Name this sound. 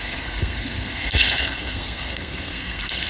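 waves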